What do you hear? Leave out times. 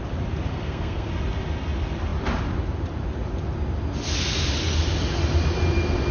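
81-71M metro train pulling out of a station.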